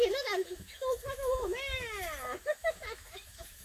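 Short human vocal sounds, then one long call about two seconds in that falls steadily in pitch.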